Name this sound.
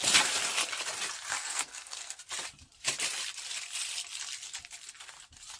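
aluminium foil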